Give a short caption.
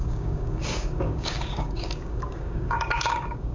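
Small metal and plastic parts of a photocopier's waste-toner unit being handled: scrapes and clicks.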